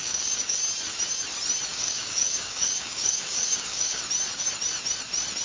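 Electric hand planer cutting a timber keel's leading edge: a high motor whine that dips in pitch and recovers about three times a second as short strokes load the cutter, over a hiss of cutting.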